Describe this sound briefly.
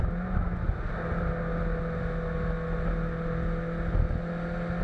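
Fiat Grande Punto race car's engine running hard on track, its note held steady for long stretches and slowly climbing as it accelerates.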